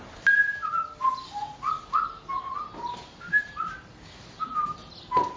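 A person whistling a tune in short notes of changing pitch, about two a second. A few sharp knocks come near the end.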